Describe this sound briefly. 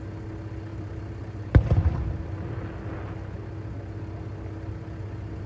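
Aerial fireworks shells bursting at a distance.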